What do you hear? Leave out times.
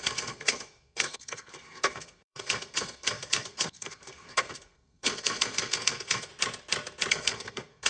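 Typewriter keys clacking in four quick runs of keystrokes with short pauses between them.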